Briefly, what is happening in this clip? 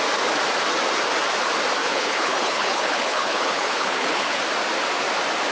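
River water rushing over boulders in shallow rapids: a steady, unbroken rush of flowing water.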